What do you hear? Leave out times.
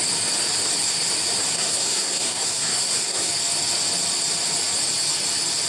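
Small electric feed pellet mill running steadily while mash is fed in and pressed into pellets. It makes a constant mechanical hum with a steady high-pitched whine over it.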